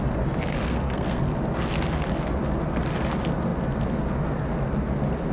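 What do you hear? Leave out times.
Plastic shrink wrap on a keyboard box crinkling and rustling as it is handled and pulled open, in a few short bursts over a steady low hum.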